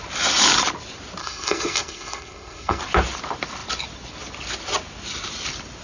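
Cardboard and paper packaging rustling and scraping as porcelain plates are slid out of their box and unwrapped, with two sharp clicks about three seconds in as the plates knock together while being stacked.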